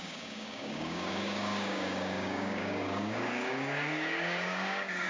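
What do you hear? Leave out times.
A sports car's engine accelerating away, its pitch rising, dropping at a gear change and rising again.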